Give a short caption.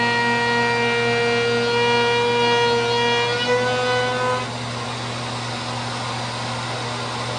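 Handheld wood router running at high speed with a steady high whine, trimming the edges of drawer fronts flush into a straight line.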